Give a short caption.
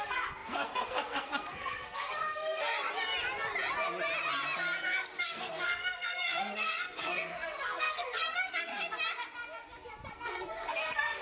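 A crowd of young children shouting and calling out over one another at play, many high voices overlapping without a break.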